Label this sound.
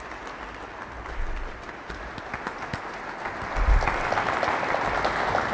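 audience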